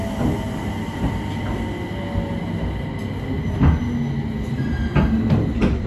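Interior of a JR 701-series electric train drawing slowly into a station: steady running rumble with faint held tones, and a few sharp knocks from the wheels, the loudest about four seconds in.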